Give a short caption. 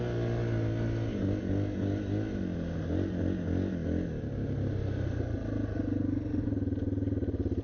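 Dirt bike engine running hard while being ridden.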